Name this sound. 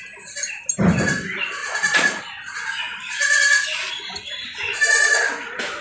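animal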